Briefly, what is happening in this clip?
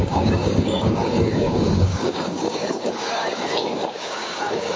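Bangladesh Railway passenger train running, heard from on board: a steady rattle and rumble of the carriage on the rails.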